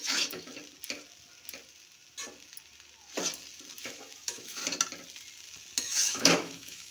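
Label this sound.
stirring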